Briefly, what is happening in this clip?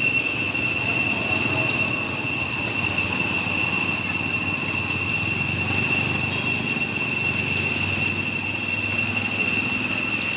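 Insects calling outdoors: a steady high-pitched drone.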